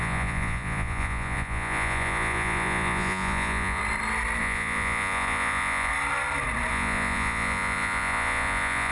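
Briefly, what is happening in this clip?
Motorcycle engine heard from an onboard camera, holding a steady note for most of the time.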